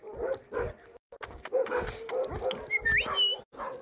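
Dogs whining softly over footsteps and scuffs on concrete, with one short, high, rising whine about three seconds in.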